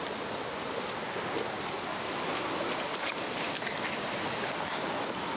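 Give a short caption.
Steady, loud rushing noise of falling or running water.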